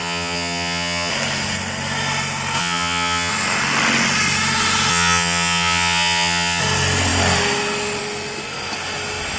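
Small radio-controlled helicopter in flight: a steady high-pitched motor and gear whine over the hum of the rotors, rising and falling a little in pitch and loudness as it manoeuvres. The pilot thinks the main blades need aligning.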